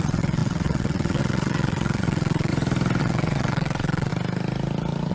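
Motorcycle engine running with a steady, pulsing note as the bike rides off.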